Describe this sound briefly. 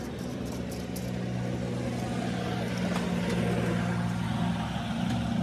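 A motor engine running steadily, slowly growing louder.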